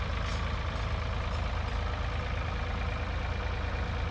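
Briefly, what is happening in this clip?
A 1970 Ford 3000's 2.9-litre three-cylinder diesel engine running steadily while the tractor works a two-furrow mounted plough.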